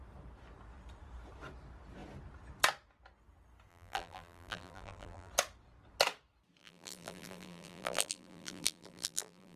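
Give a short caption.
Screwdriver prying and breaking open the plastic case of a 12 V sealed lead-acid Power Wheels battery: many sharp clicks, snaps and cracks of plastic giving way, with metal scraping on plastic.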